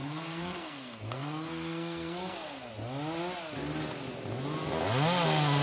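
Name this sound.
chainsaw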